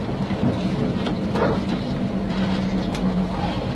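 A large vehicle's engine running steadily at low speed, heard from inside its cab, with a few knocks and rattles as it crawls over a rough dirt road.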